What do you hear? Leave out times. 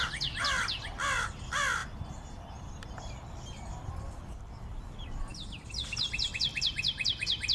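Birds calling.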